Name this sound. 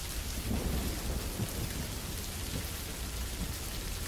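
rain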